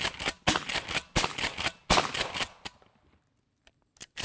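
Shotgun firing Pepper Blast pepper-spray less-lethal shells: four shots in quick succession, about three-quarters of a second apart, each dying away. A few light clicks follow near the end.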